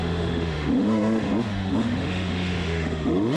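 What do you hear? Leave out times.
85cc two-stroke dirt bike engine running and revving, its pitch rising and falling as the throttle is worked.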